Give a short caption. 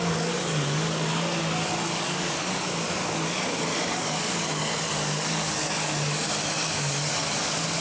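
Allis-Chalmers D21 super stock pulling tractor's turbocharged engine at full throttle, dragging a weight-transfer sled.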